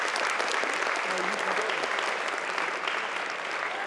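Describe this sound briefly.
Crowd clapping.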